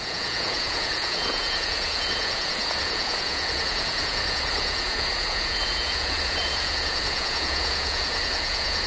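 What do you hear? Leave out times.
Steady chorus of crickets and other insects: an unbroken high trill with a fast pulsing buzz above it, over a low rumble.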